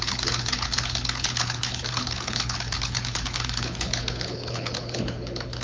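Fast, continuous typing on a computer keyboard, keystrokes clattering in quick succession over a steady low hum.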